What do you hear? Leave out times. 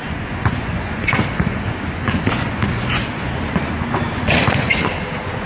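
Basketball being dribbled on an outdoor hard court: a string of irregular bounces.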